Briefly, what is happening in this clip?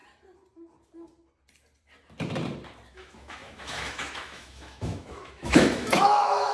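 Latex balloons bursting as thrown darts hit them.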